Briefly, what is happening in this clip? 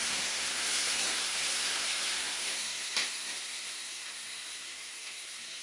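Water ladled onto the hot stones of a Dubrava Grill'd sauna stove, flashing into steam with a loud hiss. There are three pours.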